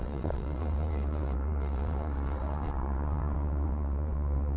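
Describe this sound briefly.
Steady low rumble of a car's engine and tyres on a wet road, heard inside the cabin.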